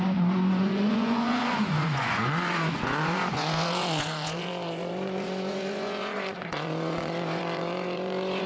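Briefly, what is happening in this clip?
Rally cars driven flat out on a gravel stage one after another, the first a Lancia Delta: engines revving hard, rising and falling through the gears as they pass, with tyre and gravel noise.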